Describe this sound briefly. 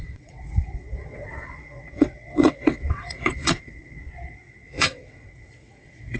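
DOHO DB65 miniature circuit breakers snapping onto a metal DIN rail in a plastic distribution box: several sharp plastic clicks spread over the stretch.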